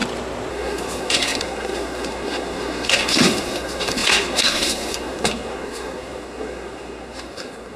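Cardboard egg trays rustling and scraping as kittens paw and push at them, with a cluster of sharp scratches and taps in the middle. A faint steady hum runs underneath.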